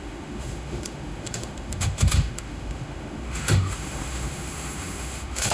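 LEGO Mindstorms Robot Inventor Rubik's cube robot at work: its motors and plastic arms click and clatter in short separate bursts as it handles and turns the cube. The loudest clatter comes near the end.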